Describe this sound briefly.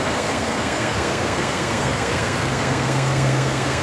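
Heavy tropical rain falling steadily on dense foliage, mixed with the rush of muddy floodwater: an even, unbroken hiss.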